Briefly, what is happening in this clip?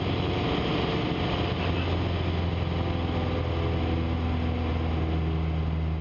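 Citabria 7ECA's four-cylinder aircraft engine and propeller running steadily in flight, heard from inside the cockpit as a loud, even drone.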